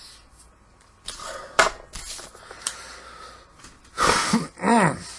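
A man's breathing in a pause, with one sharp click about one and a half seconds in, then two short wordless vocal sounds near the end.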